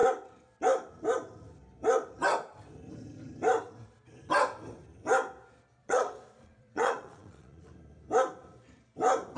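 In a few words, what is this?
dog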